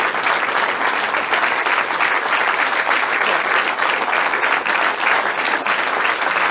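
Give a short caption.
A room of supporters applauding, with dense, steady clapping throughout.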